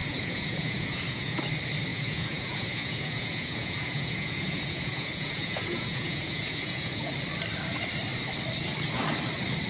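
Insects chirring in a steady, unbroken chorus: a high, even drone with no pauses.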